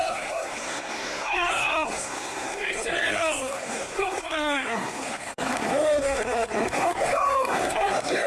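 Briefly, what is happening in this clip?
Football crowd in a packed stand singing and shouting after a home goal, many voices at once with nearby fans yelling over the mass of sound.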